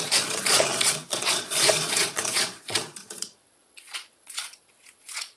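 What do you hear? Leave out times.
Hand-cranked drum carder running: the wire-toothed drums turn and comb cotton fed in by hand, making a steady, dense rustling whir.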